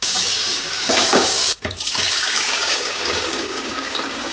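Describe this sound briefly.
Water running from a kitchen tap, most likely into the coffee carafe as it is filled, starting and stopping abruptly.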